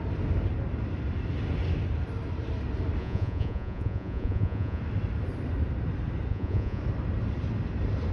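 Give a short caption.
Union Pacific double-stack intermodal train rolling past: a steady rumble of wheels on rail.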